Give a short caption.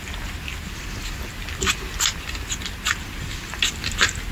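A cat and kitten eating soft sausage pieces from a plastic plate: scattered wet clicks and smacks of chewing.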